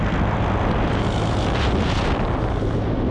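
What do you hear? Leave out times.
Motorcycle engine running steadily at cruising speed, with a constant low hum under heavy wind buffeting on the microphone.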